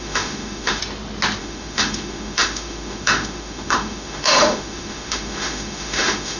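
Plastic knife blade clicking down onto a quartz countertop as a rope of gnocchi dough is cut into pieces: light, quick clicks roughly every half second, with one louder knock about four and a half seconds in.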